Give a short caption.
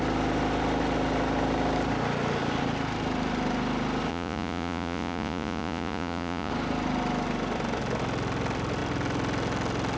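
Powerhorse 3500-watt inverter generator running steadily in eco mode under about half load from a 1500-watt heater.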